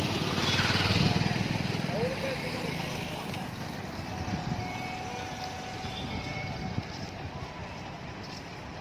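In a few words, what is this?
bus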